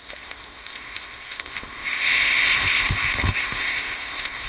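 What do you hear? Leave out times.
A snowboard sliding and carving down softened spring snow.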